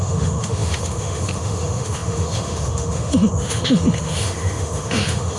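Forest ambience with a steady insect drone and faint clicks of a knife cutting into a boiled pig's head. Two short, low, falling calls from an animal come about three and three and a half seconds in.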